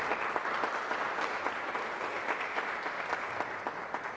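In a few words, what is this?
applause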